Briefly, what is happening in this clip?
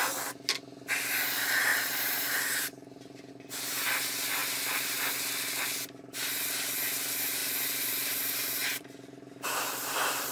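Airbrush hissing as it sprays light mist coats of grey primer, broken by several short pauses where the trigger is let off, over a steady hum.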